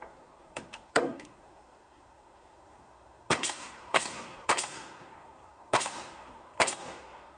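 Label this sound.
nail gun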